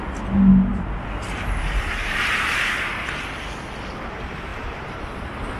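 City street traffic: vehicles passing, with a brief low engine hum loudest about half a second in and a swelling hiss of a vehicle going by around two and a half seconds in.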